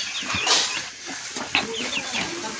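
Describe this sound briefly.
Flock of domestic pigeons feeding on scattered grain.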